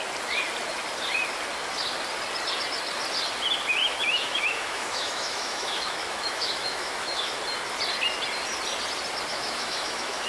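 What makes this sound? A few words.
river and birds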